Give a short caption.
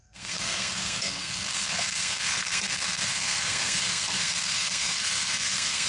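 Sliced bitter gourd and potato frying in mustard oil in a metal wok.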